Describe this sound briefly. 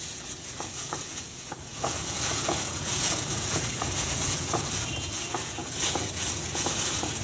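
Soft crinkling and rustling of a plastic glove as a hand mixes raw fish pieces with spice powder in a plate, with scattered small wet taps and clicks.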